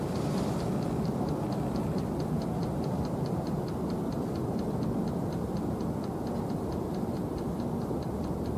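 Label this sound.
ticking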